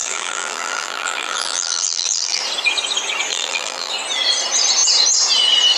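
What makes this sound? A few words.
bird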